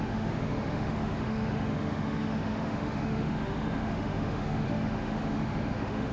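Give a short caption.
Diesel passenger train standing at the platform, its engines idling with a steady low hum.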